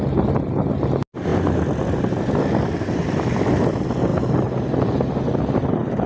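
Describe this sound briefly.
Mitsubishi L300 minibus driving through town, heard from inside: a steady engine hum under road and wind noise.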